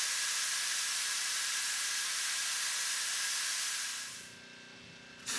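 Steady loud hiss of pressurised gas at a liquid rocket engine test rig, cutting off sharply about four seconds in. About a second later a rougher, fuller rush of gas and spray starts.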